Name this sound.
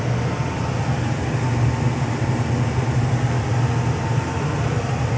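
mechanical hum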